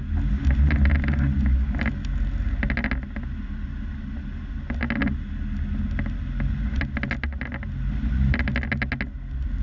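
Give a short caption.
Jeep engine running at low revs while crawling a rocky trail, a steady low hum with scattered sharp knocks.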